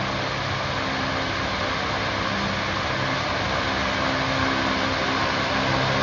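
Large misting fan of an outdoor cooling system running: a steady rush of air with a faint motor hum, growing slightly louder toward the end, with one short low bump near the end.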